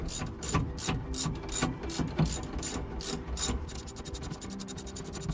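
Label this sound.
ratchet wrench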